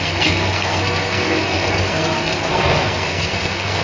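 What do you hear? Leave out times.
Stuffed brinjal curry simmering in a steel pot with a steady liquid bubbling.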